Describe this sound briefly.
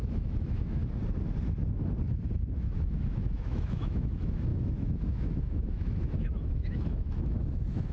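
Strong wind buffeting the microphone, a loud, steady low rumble.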